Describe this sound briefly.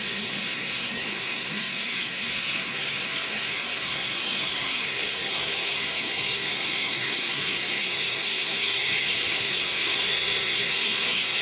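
N scale model train running on the track: a steady hissing whir of motor and wheels on rail.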